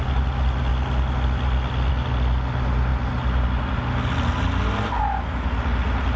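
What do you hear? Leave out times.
Volvo BM tractor diesel engines running steadily under load while ploughing, a deep continuous engine drone that shifts briefly in pitch a few times.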